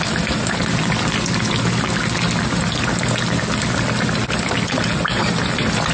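Beer-battered tilapia fillets frying in hot oil in a skillet: a steady sizzle dotted with many small crackles and pops.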